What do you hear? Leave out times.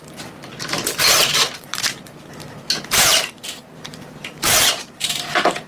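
Cordless drill boring holes for confirmat screws through a plastic drilling jig into chipboard cabinet panels, in a string of short bursts.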